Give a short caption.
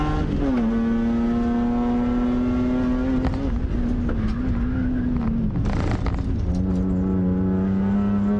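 BMW M3 track car's engine heard from inside the cabin during a fast circuit lap, its pitch climbing and easing with the throttle.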